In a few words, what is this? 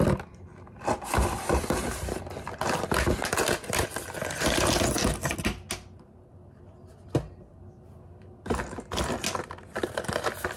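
coffee capsules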